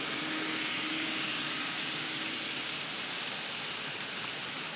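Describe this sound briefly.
Model freight train rolling past, its many cars' metal wheels on the track making a steady rushing clatter.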